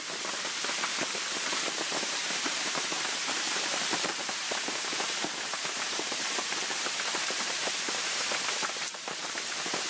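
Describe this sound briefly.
Heavy hailstorm: hailstones and rain pelting the street, parked cars and trees in a dense, continuous crackle of small impacts.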